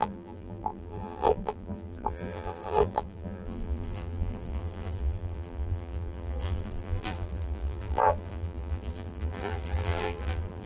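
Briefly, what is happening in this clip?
Scattered sharp clicks and knocks of a hand carving chisel cutting into a wooden board and of the board being handled.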